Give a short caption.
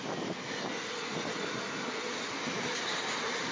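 Container wagons of a freight train rolling past on the near track: a continuous loud rumble of steel wheels on rail, with clicks as the wheels cross rail joints and a few brief high-pitched wheel squeals.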